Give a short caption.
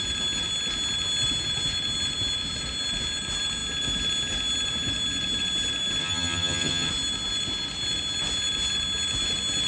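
Freight train wagons rolling past steadily, with a continuous high-pitched tone over the rumble of the wheels.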